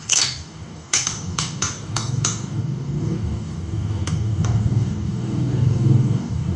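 Spoon and fork clinking and scraping on a plate of food in a string of sharp clinks, the loudest about half a second in and fainter ones near the end, over a low steady hum.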